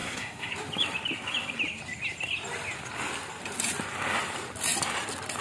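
Roasted peanuts rustling and rattling as they are rubbed by hand in a woven bamboo winnowing tray to loosen their skins, with a few sharper clicks. A bird chirps a quick run of short notes in the first half.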